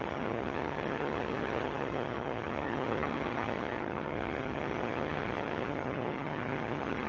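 Coal hopper wagons of a freight train rolling past close by, a steady noise of wheels running on the rails.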